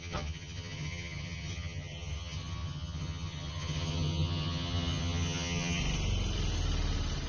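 An engine running steadily with a fast, even pulse, growing louder from about three and a half seconds in; a single sharp click just after the start.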